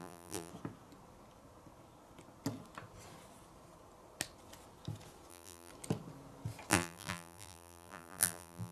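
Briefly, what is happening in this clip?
K'nex plastic rods and connectors clicking and snapping as they are fitted together by hand.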